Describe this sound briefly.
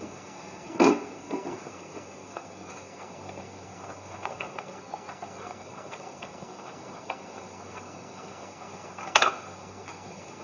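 Stainless-steel machine parts being handled and set down: about five sharp metallic knocks and clinks spread out.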